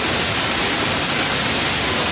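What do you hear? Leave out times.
A steady, even hiss across all pitches, with no distinct event in it.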